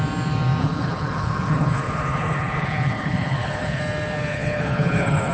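Mini Funtana radio-controlled model airplane flying, its motor and propeller making a faint, steady buzzing whine that drops in pitch about four and a half seconds in.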